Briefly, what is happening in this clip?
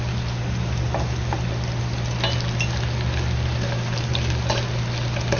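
Breakfast sausages sizzling in hot oil in a frying pan, with steady crackling and scattered spitting pops, a few of them louder. A steady low hum runs underneath.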